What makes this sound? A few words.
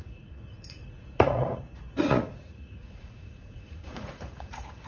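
glassware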